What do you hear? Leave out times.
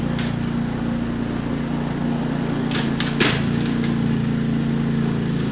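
Walk-behind lawn mower engine running steadily while mowing tall ragweed, growing louder as the mower comes closer.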